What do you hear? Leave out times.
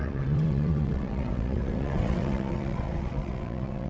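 Car driving: engine and road noise.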